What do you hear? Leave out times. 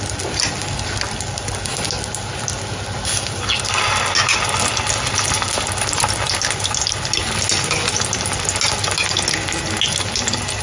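Egg-coated chicken-and-lentil shami kababs sizzling in hot oil on a flat iron tawa, with scattered clicks and scrapes of a spoon and fork against the pan.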